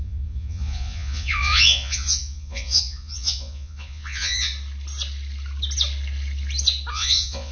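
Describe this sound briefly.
A newborn baby monkey giving repeated short, high squeaks that rise and fall, in clusters, while water splashes around it in a metal bathing basin.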